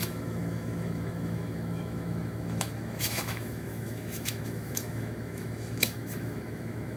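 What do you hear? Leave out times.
Stamp album pages being handled and turned by hand, giving scattered sharp clicks and paper rustles, over a steady low hum.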